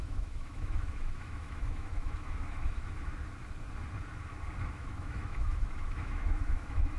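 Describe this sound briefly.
Mountain bike riding down a dirt trail.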